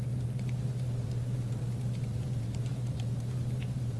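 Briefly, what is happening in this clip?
A steady low hum dominates throughout. Over it come faint, scattered soft ticks of a felt-tip marker tip being dabbed again and again onto sticky slime.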